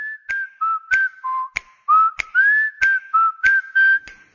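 A whistled tune, one note line rising and falling, over sharp clicks on a steady beat of a little under two a second.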